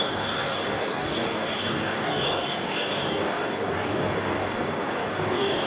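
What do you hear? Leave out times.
Steady room noise, a low hum under an even hiss.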